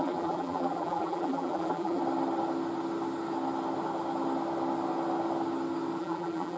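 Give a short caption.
Milling machine spindle running steadily with an even hum while a twist drill cuts down into a metal block, drilling an oil feed hole to the depth stop.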